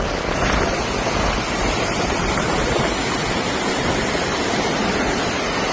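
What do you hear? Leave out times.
Floodwater pouring over a broken pavement edge into a sunken pit below: a steady rushing of water.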